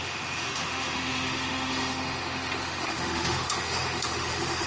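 JCB 3DX backhoe loader's diesel engine running steadily while the backhoe arm works, with a few sharp clicks about three to four seconds in.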